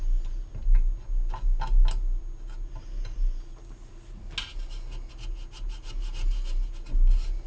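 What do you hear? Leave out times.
Small hand tool scraping and tapping against a resin model kit as white filler is pressed and smoothed into a seam.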